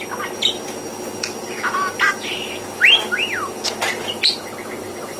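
Budgerigar chattering: a string of short chirps, sharp clicks and squeaky whistled notes, with two arching whistles about two and a half seconds in.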